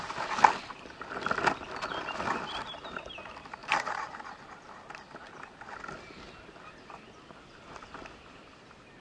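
Leaves, twigs and camouflage rustling and crackling against dense ivy and undergrowth as the hidden player shifts position, with a few sharp clicks about a half, one and a half and three and a half seconds in. It dies down to a faint hiss in the second half.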